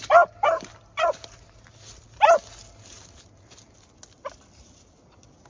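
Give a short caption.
Young beagle hound giving tongue while trailing a rabbit alone.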